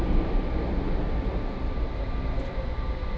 左營區, Kaohsiung City - KMRT
Kaohsiung Mass Rapid Transit, from Zuoying station to Kaohsiung Arena, Traffic Sound
Binaural recordings